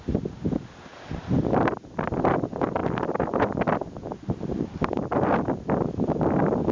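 Wind buffeting a microphone in deep, irregular gusts that a windsock on the mic is not stopping.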